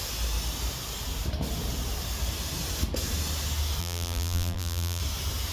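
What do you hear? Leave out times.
Gravity-feed HVLP spray gun on compressed air spraying automotive paint, a steady loud hiss.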